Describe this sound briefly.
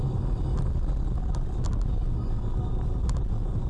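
Car engine and road rumble heard from inside a moving car, steady and low, with a few sharp knocks.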